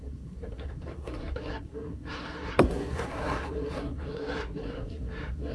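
Chewing a mouthful of raw cornstarch: sparse at first, then a dense run of small dry crunches, with one sharp click about three seconds in.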